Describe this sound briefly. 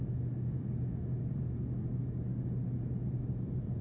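Cabin noise of an Embraer 145 regional jet in the climb: a steady rumble from its rear-mounted Rolls-Royce AE3007 turbofans and the airflow, with a strong low hum.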